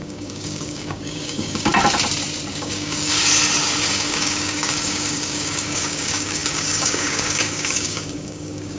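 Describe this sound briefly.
Egg-dipped ham and cheese French toast frying in olive oil in a non-stick pan, sizzling, with repeated sharp clicks and clacks of metal tongs against the pan as the pieces are turned and lifted.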